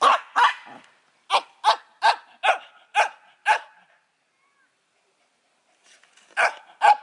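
Small white shaggy dog barking in play: two barks, then a run of six, then after a pause of about two seconds three more.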